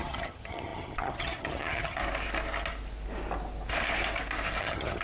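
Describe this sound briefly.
Jigsaw puzzle pieces rustling and clicking faintly as hands sift through them in a puzzle tray, in small irregular bursts.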